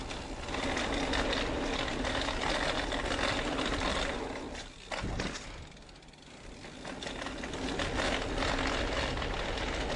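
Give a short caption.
Mountain bike riding a dirt trail: knobby tyres rolling and the bike rattling over the ground, louder and quieter as the pace changes, with a few sharp clicks.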